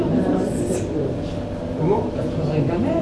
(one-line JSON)
{"title": "Seraing, Belgique - Police school", "date": "2015-11-24 08:10:00", "description": "In the police school, recording of a coffee time in a cafeteria.", "latitude": "50.61", "longitude": "5.51", "altitude": "61", "timezone": "Europe/Brussels"}